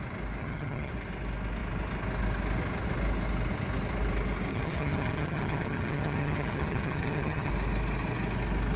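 A vehicle engine idling, a steady low rumble.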